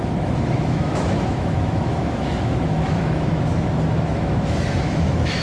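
Ferry's engines running with a steady low rumble and hum. A few brief higher noises come about a second in and again near the end.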